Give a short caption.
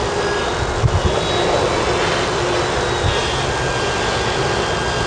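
Foam RC model airplane flying, its motor and propeller giving a faint thin whine that shifts slightly in pitch over a steady hiss.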